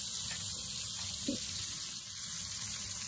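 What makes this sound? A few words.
frying fish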